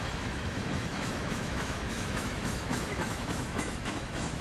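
Steel coal hopper cars of a freight train rolling past close by: a steady rumble with repeated clicks as the wheels cross rail joints.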